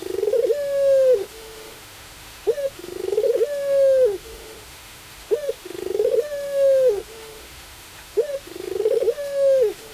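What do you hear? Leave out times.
Puter pelung (domestic ringneck dove) cooing.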